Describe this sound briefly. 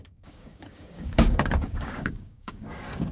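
Knocks and clunks of parts being pulled out of a car's interior during a strip-down.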